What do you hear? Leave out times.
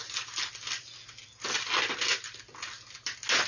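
Cardboard and plastic packaging of a pet advent calendar being torn and crinkled by hand, in irregular bursts of tearing and rustling. A faint steady low hum runs underneath.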